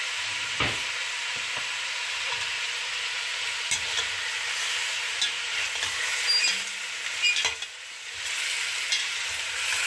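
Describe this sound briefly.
Chicken pieces sizzling as they fry in a stainless steel stockpot, stirred with a metal spoon that knocks and scrapes against the pot now and then.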